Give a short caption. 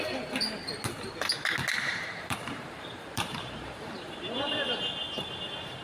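A basketball bouncing on a hard court several times at irregular intervals as players move the ball around, with players' voices calling out between the bounces.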